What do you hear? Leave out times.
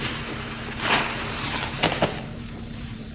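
Mr Clean sponge soaked in thick laundry-detergent foam, squeezed and kneaded by rubber-gloved hands: irregular wet squelches and crackling suds.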